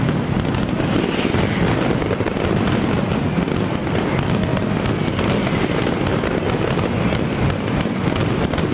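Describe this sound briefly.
Mascletà firecrackers going off in a rapid, continuous barrage of bangs, with no break, and a few brief whistles cutting through.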